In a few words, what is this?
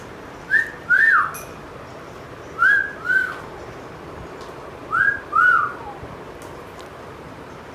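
whistle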